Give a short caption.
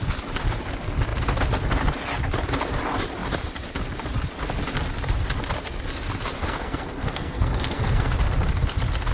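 Mountain bike riding down a forest trail covered in dry leaves. Heavy wind rumble on the camera's microphone, with the tyres rushing and crunching through the leaves and frequent rattles and clicks from the bike over the bumps.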